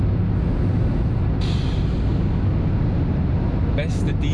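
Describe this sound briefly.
Steady low road and engine drone inside a car's cabin at highway speed.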